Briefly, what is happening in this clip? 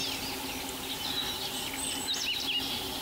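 Several birds singing and chirping in a spring woodland: scattered short phrases and chirps over a steady low hum.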